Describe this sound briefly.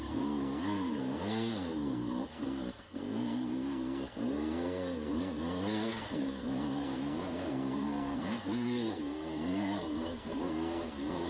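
Enduro motorcycle engine revving up and down continuously as the bike is ridden along a tight dirt trail.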